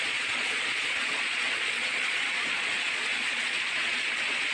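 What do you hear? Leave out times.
Steady, even hiss of rushing water from a waterfall.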